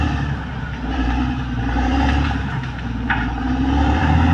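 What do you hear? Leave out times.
Caterpillar D6R XL bulldozer's diesel engine running hard.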